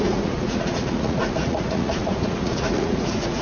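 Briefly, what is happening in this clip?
Pen writing on paper: faint, irregular scratching strokes as words are written out by hand.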